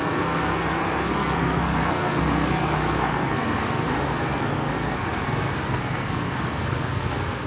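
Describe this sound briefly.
Steady hiss of heavy rain mixed with road traffic and running engines.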